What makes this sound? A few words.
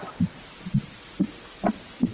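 footsteps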